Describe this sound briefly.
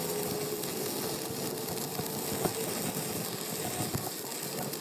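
Workshop power tool running on a repair job, a steady hiss with scattered clicks and scraping.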